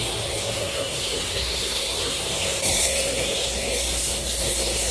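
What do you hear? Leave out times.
Self-service car wash lance spraying premium foam onto a car.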